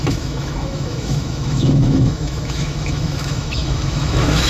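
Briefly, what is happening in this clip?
Car engine and cabin hum, heard from inside a car driving slowly.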